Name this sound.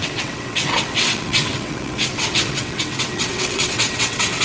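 pen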